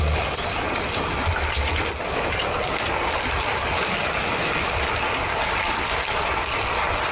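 Masala-battered anchovies deep-frying in hot oil on a high flame: a steady low sizzle with scattered small pops and crackles.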